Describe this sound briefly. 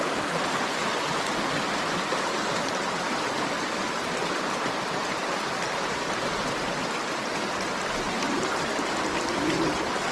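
Fast mountain river rushing steadily over rocks and riffles.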